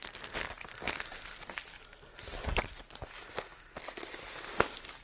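Clear plastic shrink wrap being torn off a vinyl record box set and crinkled in the hands: irregular crackling with a few sharper snaps, the loudest about two and a half and four and a half seconds in.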